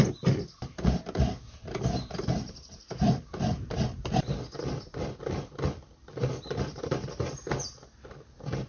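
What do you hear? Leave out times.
A coconut half scraped by hand against a blade coconut grater.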